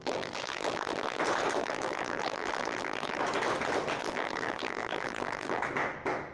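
Audience applauding: a dense patter of clapping hands that starts just after a poem ends, then thins to a few last claps and stops about six and a half seconds in.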